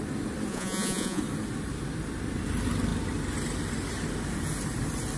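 Steady low rumble of a car's engine and tyres, heard from inside the cabin while driving slowly in traffic.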